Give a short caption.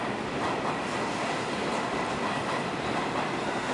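New York City subway train running out of an underground station past the platform: a loud, steady rumble of steel wheels on the rails that holds until the last car has passed.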